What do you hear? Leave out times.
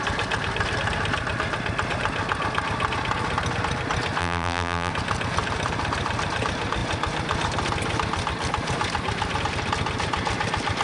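Single-cylinder Yanmar diesel engine of a Quick G1000 two-wheel hand tractor running steadily under load, its cage wheels and levelling board churning through a flooded rice paddy.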